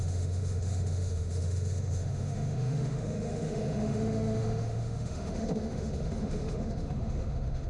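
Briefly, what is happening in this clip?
Suzuki DR650 single-cylinder engine running under way on a dirt track, with steady wind noise.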